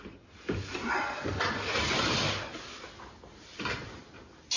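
Plastic pet carrier's wire door being opened and handled: knocking and rustling of plastic and wire, with a sharp click about one and a half seconds in and a run of sharp metal clicks near the end.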